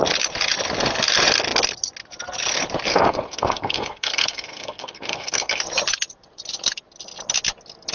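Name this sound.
metal parts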